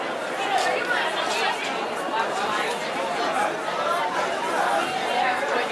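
Indistinct chatter of several people talking at once, fairly quiet and steady, with no single voice standing out.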